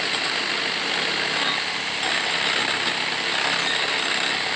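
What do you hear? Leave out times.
Electric drill spinning a wooden dowel as a makeshift lathe while a chisel is held against the turning wood: a steady motor whine under the rough, uneven scraping of the blade cutting the wood, with frequent irregular knocks.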